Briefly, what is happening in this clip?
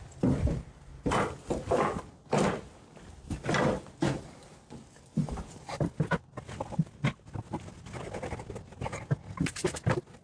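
Rockwool mineral wool batts being handled and pushed into wooden wall stud bays: irregular thumps and knocks, with stretches of rustling and scraping as the slabs are pressed in.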